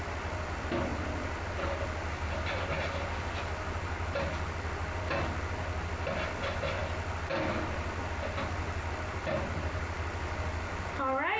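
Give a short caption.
Scattered light taps and clicks of a spatula against a foil-lined baking pan in an open oven, pressing a shrinking Shrinky Dink flat, over a steady low hum.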